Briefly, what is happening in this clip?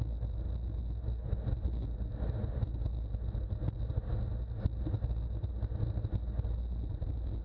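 Wind rushing over a bike-mounted action camera's microphone at about 28 mph, a steady low rumble.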